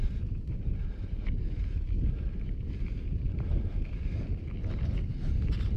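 Wind rushing over the microphone of a camera on a mountain bike riding down a rough gravel track: a loud, steady low rumble with scattered clicks and rattles from the bike and tyres on stones.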